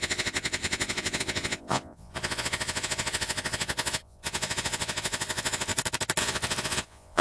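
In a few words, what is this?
metal hammering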